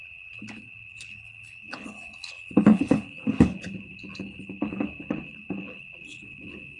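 Hands fitting plug-in connectors and wiring inside an opened inverter welder's case: clicks, knocks and rustling, loudest at about two and a half and three seconds in. A steady high-pitched tone sounds underneath.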